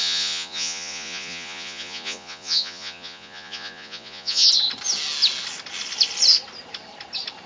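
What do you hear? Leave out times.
Village weavers chattering at their nests.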